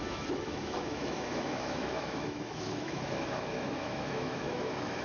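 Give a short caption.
ATV engine running under way, with a steady rumble and rattle from the ride over rough ground.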